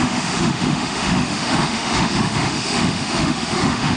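Shockwave jet truck's three jet engines running at full blast, a loud roar with an uneven, surging crackle.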